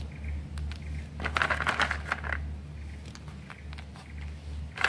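Hand arranging soaked black sapote seeds on damp cocopeat: crackly rustling and light clicks of seeds and fibre, in a burst about one and a half seconds in and again near the end, over a steady low hum.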